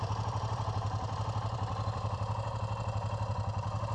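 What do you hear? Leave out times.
Yamaha XT 600's air-cooled single-cylinder four-stroke engine idling steadily, heard close up.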